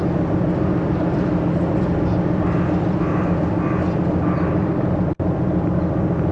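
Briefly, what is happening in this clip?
A yakatabune's engine runs steadily as the boat cruises, making a low, even drone.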